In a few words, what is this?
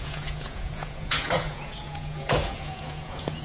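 chopping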